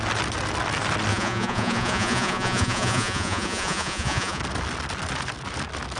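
Wind rushing over the microphone of a moving Yamaha TMAX scooter, with a steady engine hum underneath that fades into the wind after about three seconds.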